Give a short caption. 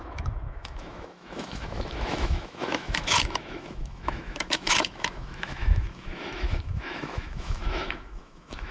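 Footsteps crunching and brushing through dry scrub and stones.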